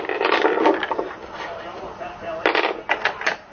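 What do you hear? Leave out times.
Wooden toy pizza toppings clicking and clacking together in irregular bursts as they are handled, with a child's voice murmuring among them.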